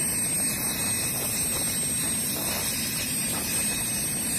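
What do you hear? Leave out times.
Helicopter's turbine engines running on the ground, a steady loud rush with a thin high whine that climbs slightly in pitch.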